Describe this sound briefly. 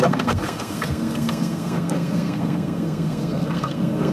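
Motorboat engine idling with a steady low hum as the boat drifts alongside the floating model plane, with a few short knocks and clicks as it is handled at the rail.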